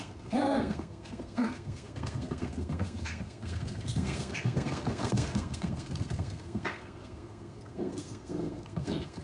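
Eight-week-old dachshund puppies play-fighting, making short dog sounds, with a louder one about half a second in. Scattered clicks and knocks come mostly in the middle.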